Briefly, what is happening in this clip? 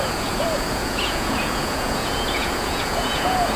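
Birds calling.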